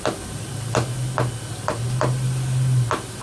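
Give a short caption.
A 3D-printed conductive-filament stylus tapping on an iPhone's glass screen as it writes: about twenty sharp clicks at an uneven pace.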